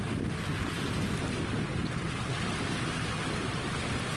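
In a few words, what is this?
wind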